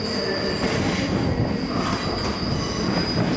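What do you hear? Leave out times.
Covered hopper wagons of a freight train rolling past on curved track. The wheels give one steady high-pitched squeal throughout, with frequent clicks and knocks as the wheels run over the rail joints and pointwork.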